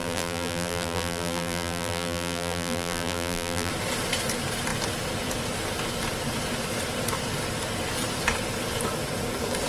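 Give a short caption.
Food sizzling in a small stainless steel pot over a camp stove flame, stirred with a utensil that scrapes and clinks against the pot, over a steady hiss.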